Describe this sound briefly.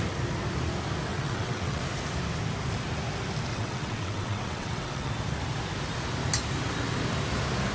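Steady hiss of rain mixed with street traffic noise.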